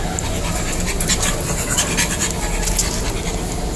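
A pug panting softly, with faint scattered ticks.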